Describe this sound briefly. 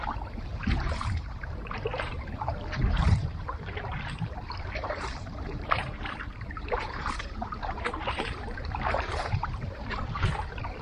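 TNP Wolverine carbon kayak paddle stroking through lake water.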